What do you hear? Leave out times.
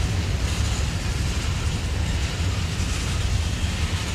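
Cars of a mixed freight train rolling past with a steady low rumble.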